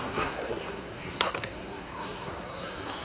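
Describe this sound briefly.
Birds chirping faintly over a low steady background.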